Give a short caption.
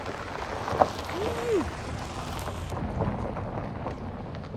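Subaru Forester driving slowly past on a gravel dirt road.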